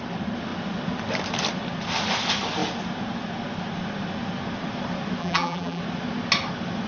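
Pan of pasta water at a rolling boil on a lit gas hob: a steady low hum, with a couple of rustles about one and a half seconds in and two sharp clicks near the end.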